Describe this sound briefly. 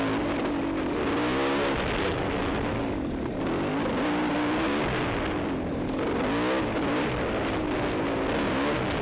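Off-road dirt bike engine running hard and loud close to the microphone, its pitch rising and falling continually as the throttle is worked on and off.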